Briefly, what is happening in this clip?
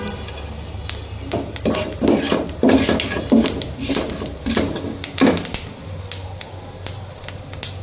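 Panch phoron (whole five-spice seeds) tempering in hot oil in a nonstick frying pan.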